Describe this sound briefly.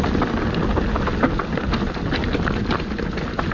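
Mountain bike rolling fast down a rocky dirt singletrack: steady tyre noise on loose rock and dirt with many small rattles and clicks from the bike, and wind buffeting the microphone.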